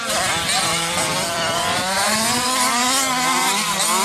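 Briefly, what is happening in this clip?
Several radio-controlled off-road trucks racing on a dirt track, their motors whining at a high pitch that keeps rising and falling as they accelerate and back off, more than one at a time.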